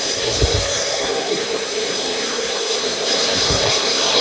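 A steady mechanical hum holding one even tone, with a few soft low thumps about half a second in and again near the end.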